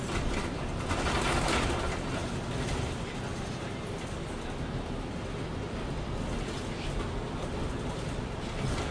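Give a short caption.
MAN Lion's City Ü regional bus running on the road during a ride, a steady low engine and road rumble.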